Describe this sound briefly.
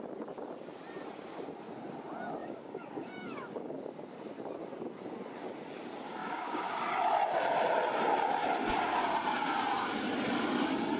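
Jet engine noise from F/A-18 Hornets flying past.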